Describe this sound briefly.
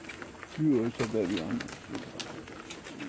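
Two-donkey cart rolling along a gravel road: a steady run of small crunches and clicks from hooves and wheels on gravel and the rattle of harness and trace chain.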